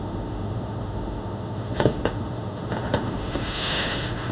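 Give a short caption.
Large heavy-paper art prints being handled and turned by hand.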